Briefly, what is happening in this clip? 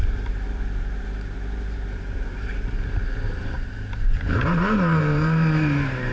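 Snowmobile engine idling low.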